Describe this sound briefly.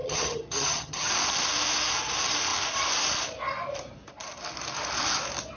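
Small electric motor of a homemade cigarette-filling machine running in several stop-start bursts as it packs tobacco into a paper cigarette tube.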